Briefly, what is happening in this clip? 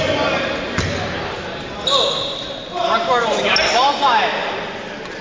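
A basketball bouncing a few times on a hardwood gym floor, with players shouting and calling out to each other in an echoing gymnasium.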